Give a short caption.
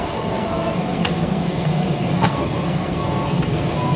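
Inside a KRL Commuterline electric train car standing at the platform with its doors open: a steady low hum, with faint whining tones that shift in pitch and a few light clicks.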